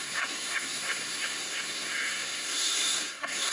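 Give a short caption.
Countertop food processor running, grinding Flamin' Hot Cheetos into crumbs.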